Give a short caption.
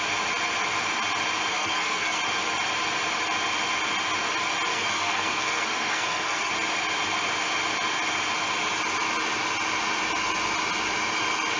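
Food processor motor running steadily on its puree setting, blending cooked cauliflower into a smooth puree; an even, high whirring hiss.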